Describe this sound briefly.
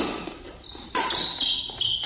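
Badminton rally: a series of sharp racket hits on the shuttlecock.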